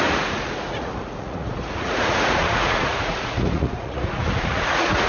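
Small waves breaking and washing up a pebbly shore, the surf swelling and fading about every three seconds, with wind buffeting the microphone.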